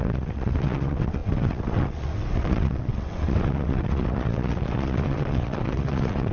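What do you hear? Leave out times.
Polaris 570 off-road vehicle's engine running as it rides along a trail, with wind rumbling on the camera microphone.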